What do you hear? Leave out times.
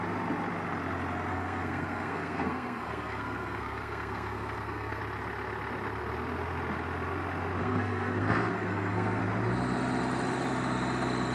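JCB backhoe loader's diesel engine working under load, its speed rising and falling repeatedly as it pushes soil with the front loader bucket.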